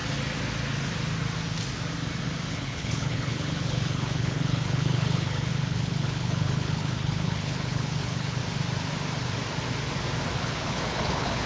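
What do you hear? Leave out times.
Steady hum of motor traffic with engines running.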